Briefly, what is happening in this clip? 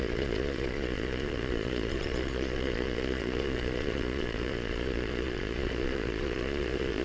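Honda scooter engine running steadily while riding, with no change in speed.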